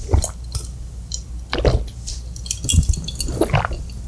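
A person chewing food close to a microphone: soft, wet mouth clicks and smacks at irregular intervals, a few standing out above the rest.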